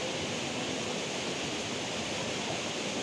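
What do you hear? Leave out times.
Steady, even rushing noise of falling water, with no distinct events.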